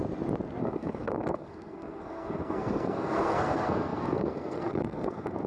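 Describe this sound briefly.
Wind rush and tyre noise picked up by a camera mounted on a moving bicycle, with occasional sharp knocks and rattles as the bike rolls over bumps in the road.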